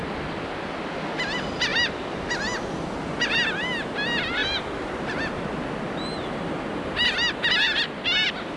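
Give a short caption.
Laughing gulls calling over steady surf.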